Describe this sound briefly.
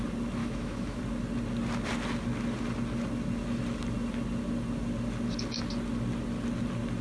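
Steady low electrical or machine hum, even in level throughout, with a few faint, brief hisses over it.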